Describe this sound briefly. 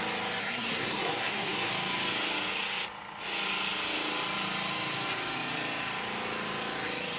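Power sander working over wooden deck boards.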